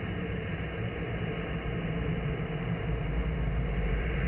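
Dark horror ambience: a dense, steady drone, heavy in the bass, that swells slightly louder near the end.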